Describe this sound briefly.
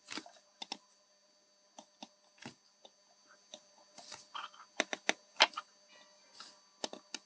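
Irregular light clicks and taps of a soldering iron tip and a small PCB against the bench as solder is dabbed onto the pads one after another.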